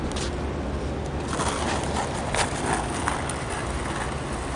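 Skateboard wheels rolling over rough asphalt, a steady rumble, with a couple of sharp clacks near the end.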